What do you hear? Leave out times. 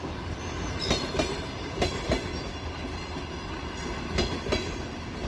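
DR1A diesel multiple unit rolling slowly into the station.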